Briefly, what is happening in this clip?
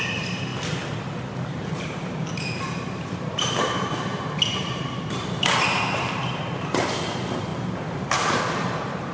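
Badminton rackets striking a shuttlecock back and forth in a doubles rally: a string of sharp, irregularly spaced hits, with short high squeaks of shoes on the court mat between them.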